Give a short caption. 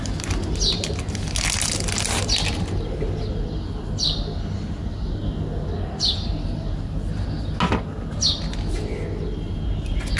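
Plastic candy wrappers crinkling and rustling as they are handled, with scattered sharp crackles and tearing as a wrapper is pulled open.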